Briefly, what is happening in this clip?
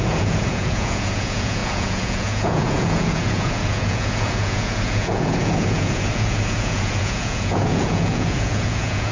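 A few sharp metallic knocks.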